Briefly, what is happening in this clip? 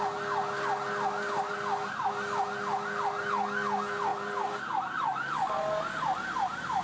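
Fire truck siren on a fast yelp.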